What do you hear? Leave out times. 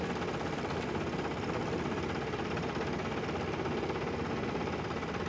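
Exploration drilling rig's engine running steadily, a continuous mechanical drone.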